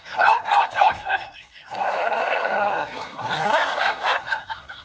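Dog snarling and barking in quick repeated bursts at its own reflection in a mirror, an aggressive display, with a held snarl for about a second midway.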